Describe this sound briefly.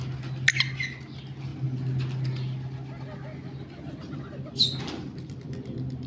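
Black francolin (kala titar) calling.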